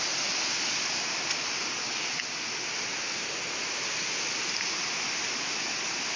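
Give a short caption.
Steady rush of water flowing in a shallow stream.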